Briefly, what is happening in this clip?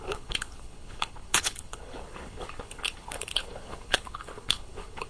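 A person chewing and biting food, with frequent sharp crunches and clicks, while eating rice and curry by hand.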